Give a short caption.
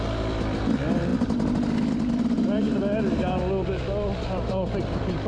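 Yamaha YZ250X single-cylinder two-stroke dirt bike engine being ridden, revving up and easing off again and again, its pitch rising and falling several times.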